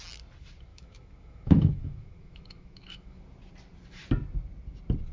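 Sway bar mount brackets, bushings and bolts handled on a workbench: a brief rustle, then a few knocks and clicks, the loudest just under one and a half seconds in.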